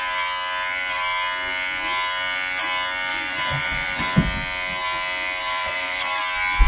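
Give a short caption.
Electric hair clippers running with a steady, even buzz as they cut and blend the hair at the side of a man's head into a fade.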